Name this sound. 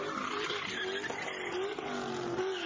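car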